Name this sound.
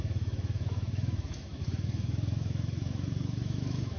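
engine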